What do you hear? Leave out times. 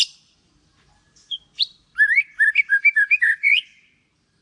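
White-rumped shama singing.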